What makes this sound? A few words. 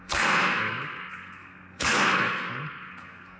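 air rifle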